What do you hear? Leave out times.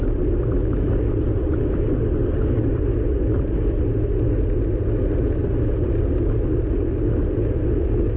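Steady low rush of wind buffeting a handlebar-mounted camera's microphone, mixed with tyre noise on asphalt, from a time-trial bike riding at race speed.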